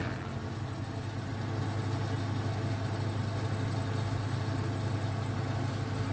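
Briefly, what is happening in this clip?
Tracked stump grinder's engine running steadily.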